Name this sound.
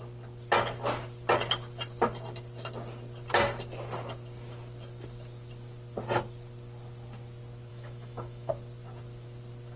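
metal tools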